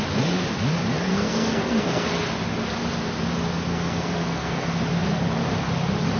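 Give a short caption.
Sportfishing convertible boats' inboard engines running with a steady low drone over the splash and wash of churned water and waves.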